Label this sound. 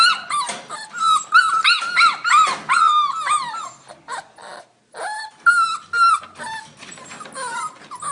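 puppy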